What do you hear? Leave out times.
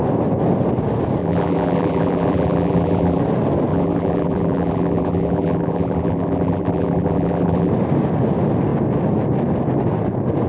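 Wind rushing over the microphone of a moving motorcycle, mixed with its road and engine noise.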